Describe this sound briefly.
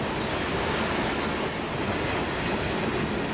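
Loaded grain hopper wagons of a freight train rolling past at speed, wheels clacking and rattling over the rail joints.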